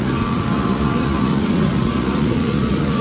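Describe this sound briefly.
Hydraulic scrap metal baler's power unit running.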